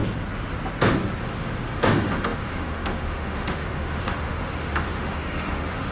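Shipyard work noise: three loud knocks about a second apart over a steady low machinery hum, then lighter knocks.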